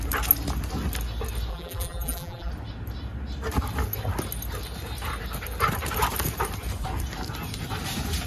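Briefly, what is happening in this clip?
A dog panting close by.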